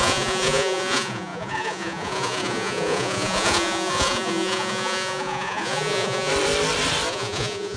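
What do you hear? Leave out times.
Race car engine running at high revs, its pitch rising and falling repeatedly as it accelerates and backs off.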